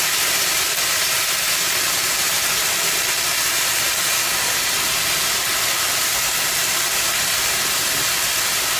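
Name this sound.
frying chicken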